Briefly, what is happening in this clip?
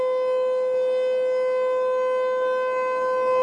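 Outdoor tornado warning siren sounding loud and close during its scheduled test: one steady tone.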